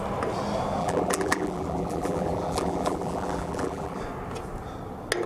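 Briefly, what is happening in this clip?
Small metal clicks and taps as the Allis-Chalmers emblem badge is fastened onto the tractor's sheet-metal hood with a small hand tool, three pairs of sharp clicks over a steady background rush.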